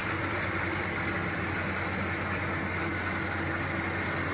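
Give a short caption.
Small rice milling machine running steadily while milling rice: a constant mechanical hum with a steady higher tone over it.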